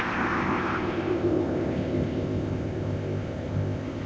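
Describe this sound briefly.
Large airplane's engines running.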